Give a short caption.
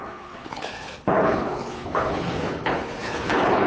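A long steel truck frame rail clanging as it is shifted and set down on another rail and sawhorses.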